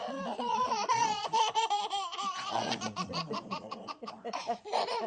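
A baby laughing in quick repeated bursts, with an adult laughing along while playing with him.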